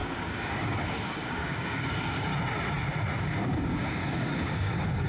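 Jet engines of a twin-engine airliner at takeoff thrust during the takeoff roll: a steady, loud roar.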